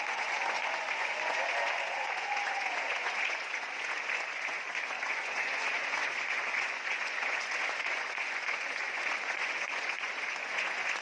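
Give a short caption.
A large theatre audience of about 2,500 applauding steadily in a long ovation, the dense clapping holding an even level.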